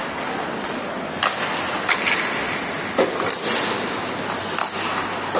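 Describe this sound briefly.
Ice hockey play: skate blades scraping on the ice under a steady rink din, with several sharp clacks of sticks and puck.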